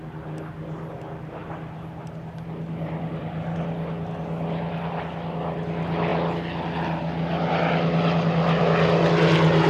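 The piston V-12 engines of a Supermarine Spitfire Mk IX (Rolls-Royce Merlin) and a Curtiss P-40 Warhawk (Allison) flying in formation, a steady engine drone that grows louder throughout as the pair approaches.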